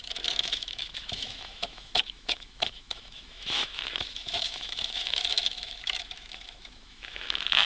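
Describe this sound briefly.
Scattered clicks and scrapes of a small blade chipping into thin new ice to set a marker branch, with the frosty ice surface crunching under knees and boots.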